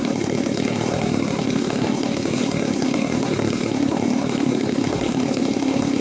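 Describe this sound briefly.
Two-stroke chainsaw running at a steady speed for most of the time.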